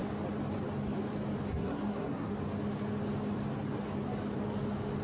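Steady low mechanical hum with an even hiss over it, and one short thump nearly two seconds in.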